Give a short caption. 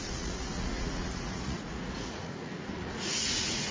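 Steady low rumble of city traffic.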